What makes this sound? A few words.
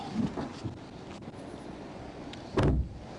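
car door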